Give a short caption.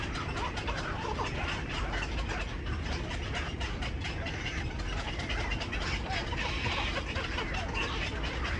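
Continuous dense chatter of many birds calling at once, with many short overlapping calls and no single call standing out.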